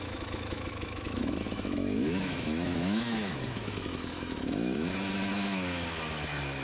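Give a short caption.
KTM 300 XC's 300 cc two-stroke single-cylinder dirt bike engine running and being revved.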